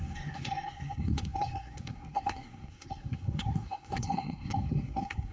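Metal cowbells hanging from cattle's necks clanking irregularly as the animals move their heads to feed, often in quick pairs or triplets.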